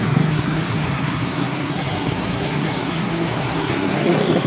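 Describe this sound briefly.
Steady low mechanical hum at an even level, like a motor running, with no clear starts or stops.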